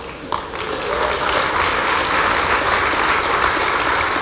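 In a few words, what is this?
applause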